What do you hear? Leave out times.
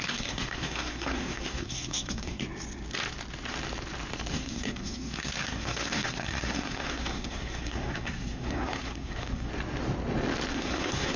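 Blocks of dyed gym chalk crunching and crumbling: a dense, continuous run of crisp crackles with a few sharper snaps.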